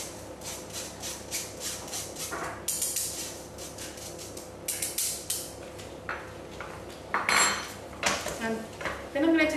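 A spoon scraping icing sugar through a metal mesh sieve over a stainless steel mixing bowl, in quick even strokes about three a second. A louder metallic clatter follows near the end as the sieve is moved away.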